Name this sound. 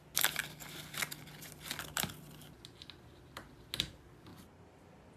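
handling noise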